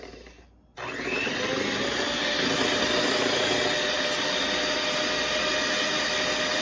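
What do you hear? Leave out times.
Electric hand mixer running.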